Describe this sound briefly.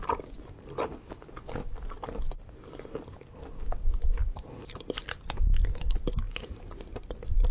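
Close-miked chewing of a mouthful of white chalk: irregular bursts of crisp crunching mixed with wet, pasty mouth sounds.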